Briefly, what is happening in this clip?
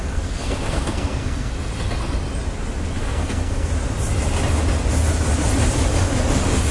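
Double-stack intermodal freight train's container cars rolling past on steel wheels: a steady rumble with the clickety-clack of wheels over rail joints.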